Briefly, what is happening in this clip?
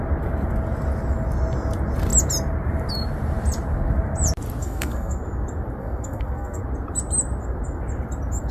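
Small wild songbirds giving short, high chirps and calls again and again over a steady low background hiss.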